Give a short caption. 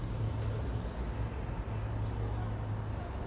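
City street traffic noise.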